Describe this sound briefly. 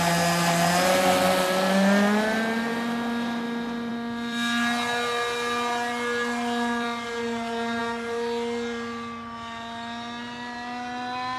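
RC airplane's O.S. 46 FX two-stroke glow engine idling.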